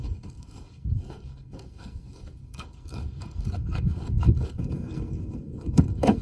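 Fingers turning a loosened tail-light mounting bolt by hand: faint scraping with scattered small clicks, and a few sharper clicks near the end.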